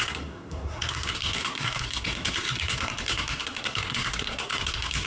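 Fast typing on a HyperX Alloy FPS Pro TKL mechanical keyboard with Cherry MX Red switches: a quick, continuous clatter of keystrokes, with a short pause about half a second in.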